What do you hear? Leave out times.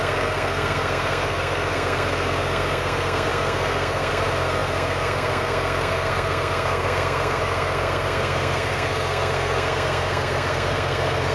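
Boat engine running steadily, heard on board the moving boat: a constant low hum that does not change.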